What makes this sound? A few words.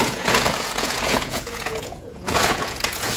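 eating fries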